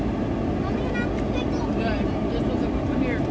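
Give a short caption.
Steady running noise of a car idling, heard from inside the cabin, with short, quiet bits of voices now and then.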